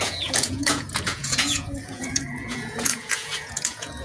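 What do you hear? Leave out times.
Cooked crab shells and legs cracking and snapping as they are broken apart by hand, in a quick, irregular run of sharp clicks.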